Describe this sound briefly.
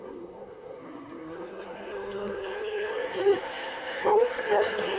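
Electric-powered Hangar 9 Fun Scale P-47 Thunderbolt RC warbird flying two passes on 6S with a 12x8 propeller.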